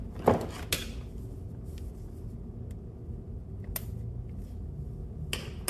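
Scattered small, sharp clicks and taps: a CR2032 coin-cell battery being fitted into a red dot sight's battery compartment, metal and plastic parts knocking together.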